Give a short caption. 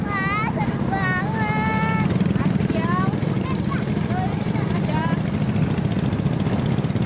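Small go-kart engine running steadily under way, with a girl's high-pitched shrieks and laughter coming in short bursts a few times.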